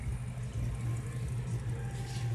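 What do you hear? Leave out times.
1962 Chevrolet Impala SS convertible's engine running with a steady deep exhaust rumble.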